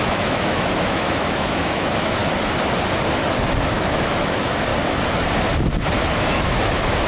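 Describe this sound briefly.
Steady rush of small surf waves breaking on a sandy beach.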